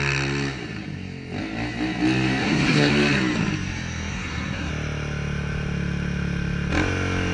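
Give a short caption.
Yamaha Raptor 660 quad's single-cylinder four-stroke engine revving up and down over and over as the quad spins in loose dirt.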